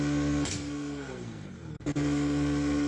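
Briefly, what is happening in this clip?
Bajaj Pulsar RS 200's single-cylinder engine held at raised revs with a balloon over its exhaust, giving a steady pitched drone.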